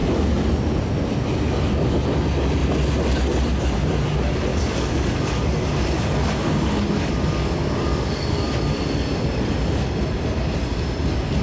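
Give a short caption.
Loaded freight cars rolling steadily past, the steel wheels making a continuous rolling noise on the rails, with a few faint knocks and brief high-pitched wheel squeals now and then.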